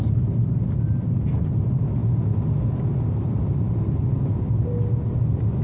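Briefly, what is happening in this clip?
Cabin noise of an Airbus A330-223 at takeoff: a loud, steady low rumble from its Pratt & Whitney PW4000 turbofans and the rushing air, heard from inside the cabin as the airliner lifts off and climbs.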